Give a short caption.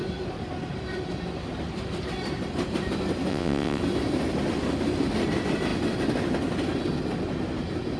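Freight train of coal cars rolling past: a steady rumble of steel wheels on rail, with repeated clacks from the wheels.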